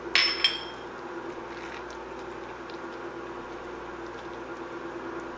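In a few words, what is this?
utensil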